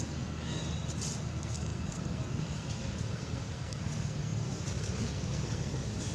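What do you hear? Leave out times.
Dry leaf litter crackling and rustling in short scattered bursts as baby macaques paw through it, over a steady low rumble and hiss.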